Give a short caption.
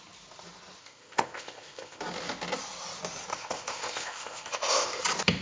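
Hands working a car's plastic interior trim and fabric headliner: rustling, rubbing and small clicks as a power cable is pushed in behind the trim.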